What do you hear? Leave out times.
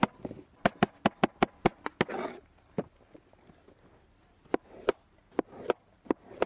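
Kitchen knife chopping watermelon on a cutting board: quick runs of sharp knocks as the blade cuts through the flesh onto the board, in several runs with short pauses between them.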